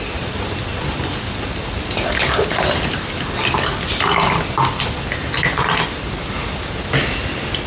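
Vinegar poured from a measuring jug into a model volcano: faint trickling and drips in a few short spells, starting about two seconds in.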